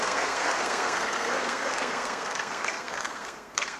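Audience applauding, a steady patter of many hands that dies away near the end with one last clap.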